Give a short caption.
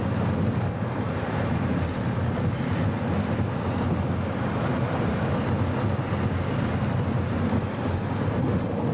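Steady road and wind noise heard inside the cabin of a car driving along a paved highway.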